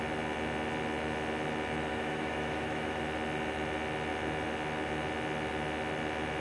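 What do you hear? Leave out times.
Steady mechanical hum of small motors running: the propane heater's blower fan and the combustion analyzer's sample pump.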